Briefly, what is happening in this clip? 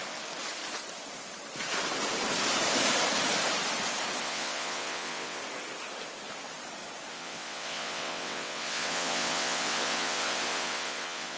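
Small waves breaking and washing up a sandy beach in the shallows.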